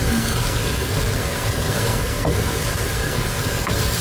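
Spatula stirring diced turnips in a nonstick frying pan, knocking sharply against the pan twice in the second half, over a steady low hum.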